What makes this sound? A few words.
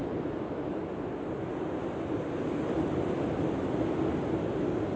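surf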